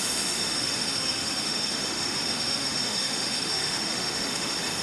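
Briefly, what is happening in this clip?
Light-rail trolley car's steel wheels squealing on the rails as it rolls slowly through the station: a steady high-pitched squeal over a low rumble.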